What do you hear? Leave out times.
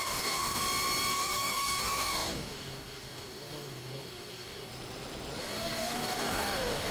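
FPV quadcopter's brushless motors whining, heard through the drone's onboard camera.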